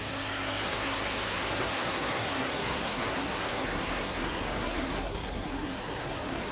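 SpaceX Starship prototype's Raptor rocket engines firing during liftoff and ascent: a loud, steady rushing rumble of rocket exhaust.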